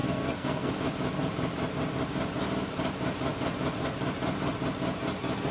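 Polaris Sportsman 600 ATV's twin-cylinder four-stroke engine idling steadily at about 1,170 rpm on a newly fitted carburettor. That is a little high for its roughly 1,100 rpm idle.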